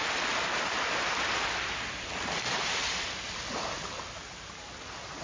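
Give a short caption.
Small waves washing up a sandy beach and running back.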